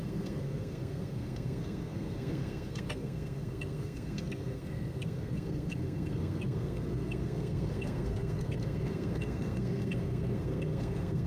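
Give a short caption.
Steady low rumble of a car driving on a wet road, heard from inside the cabin.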